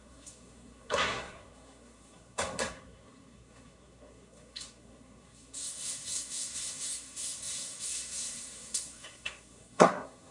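Aerosol cooking spray hissing in a run of short pulses for about three seconds, onto a waffle iron. Knocks of kitchen items being handled come before it, and a sharp knock, the loudest sound, comes soon after.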